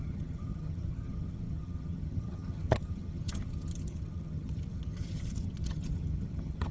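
A steady low hum with a few sharp clicks about halfway through and a short rustle a little later: close handling noise as a turkey sandwich on a plate is touched and pressed.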